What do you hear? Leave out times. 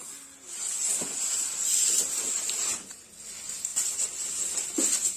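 Packaging being handled: plastic wrap rustling and crinkling, with styrofoam packing blocks and cardboard shifting and knocking irregularly as a boxed welding machine is lifted out.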